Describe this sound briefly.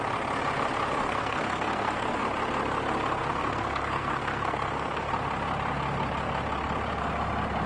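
Twin-turbocharged 1996 Dodge Ram's 5.9 12-valve Cummins diesel running steadily at low speed as the truck rolls slowly along.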